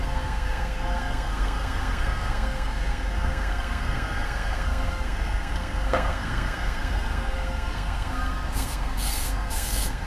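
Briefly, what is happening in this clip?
Steady machine drone with a constant whine over a low hum.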